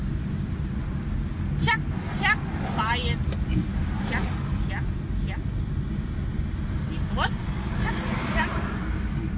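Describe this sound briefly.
Steady low rumble of a car's engine and tyres heard from inside the cabin while driving, with a few brief snatches of voices.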